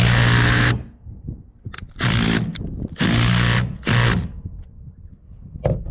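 Power drill with a socket driving a 225 mm landscape screw through a SIP roof panel into solid timber: it runs steadily for about a second, stops, then gives four short bursts as the washer is pulled down good and tight. A couple of light clicks near the end.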